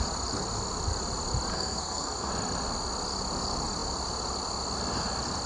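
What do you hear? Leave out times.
Insects trilling steadily outdoors: two continuous high-pitched tones with a few faint chirps, over a low, even background hiss.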